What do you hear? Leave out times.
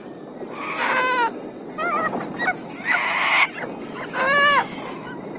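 Little corellas screeching.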